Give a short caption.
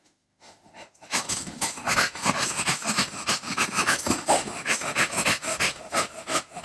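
Bulldog tussling with a blanket right at the microphone: dog breathing and vocal noises over fast rustling and knocks.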